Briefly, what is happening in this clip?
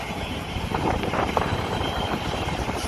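Illinois Central diesel locomotive passing slowly, its engine running steadily under a faint high whine, with a few sharp clanks from the wheels on the rails.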